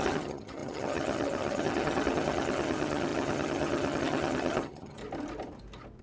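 Janome electric sewing machine stitching bias tape onto a fabric edge with a bias tape binder foot: a short run, a brief pause, then a steady fast stitching run of about four seconds that stops about four and a half seconds in.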